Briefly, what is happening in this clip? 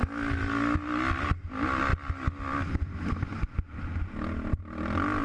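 Dirt bike engine revving up and down, rising and falling in pitch again and again, as it is ridden hard over a rough dirt race course, heard from a camera on the bike.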